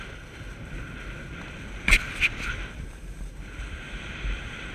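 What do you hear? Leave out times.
Snowboard sliding and scraping down a groomed slope, with wind rushing over the microphone; the noise swells and eases as the board turns and picks up speed.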